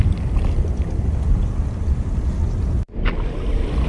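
Wind buffeting the action-camera microphone: a steady low rumble, with a brief break about three seconds in.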